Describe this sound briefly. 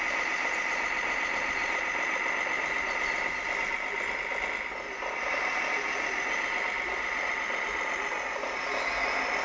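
Scale radio-controlled dump truck running and crawling slowly through loose dirt.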